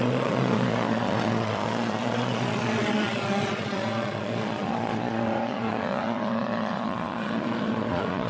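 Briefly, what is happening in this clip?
A pack of stock cars racing on a dirt oval, several engines running at once, their pitch rising and falling as they go round.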